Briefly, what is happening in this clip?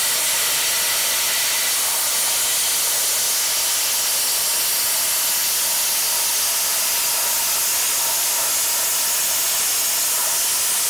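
P80 plasma cutting torch, run at 40 amps with a 1.1 mm tip, cutting steel sheet. It makes a loud, steady hiss of air and arc that carries on without a break.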